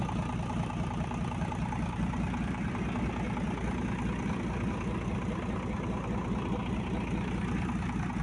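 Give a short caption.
Bare diesel engine running out of its vehicle.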